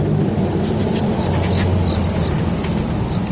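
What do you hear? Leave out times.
Insects trilling steadily at one high pitch, over a low rumble of wind and handling noise.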